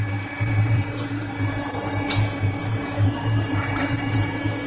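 A hand kneading soft wheat-flour and egg dough in a glass bowl: faint, irregular squelching and rubbing. A low steady hum runs underneath.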